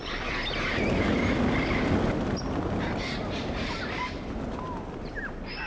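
A flock of grey parrots flushing off the ground all at once: a sudden, loud rush of many wingbeats that eases off over the last couple of seconds, with a few short whistled calls over it.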